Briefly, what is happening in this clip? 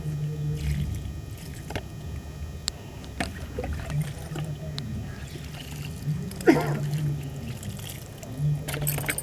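Hand work planting okra seedlings in garden soil: scattered knocks and rustles.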